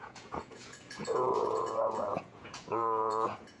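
A dog vocalizing close up while being petted: a rough, grumbling sound lasting about a second, then a shorter steady-pitched call.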